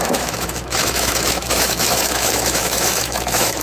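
Clear plastic liner bag of a cereal box crinkling and rustling as it is pulled and worked open by hand, with a sharp click about a third of a second in.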